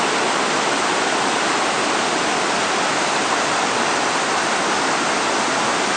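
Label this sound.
waterfall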